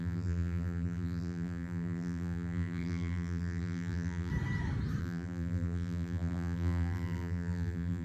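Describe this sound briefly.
Roosters crowing and other birds calling now and then over a steady low rush of wind and surf on the shore.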